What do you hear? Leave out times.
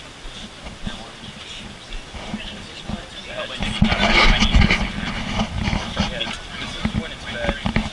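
Mine tour train cars rattling and clacking on the track as the train gets moving, in two louder spells of clatter with sharp clicks, mixed with indistinct voices of passengers.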